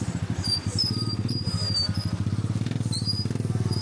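A small engine running close by, with a steady, rapid, even putter. A thin high-pitched squeal rises over it about a second in and fades after a second or so.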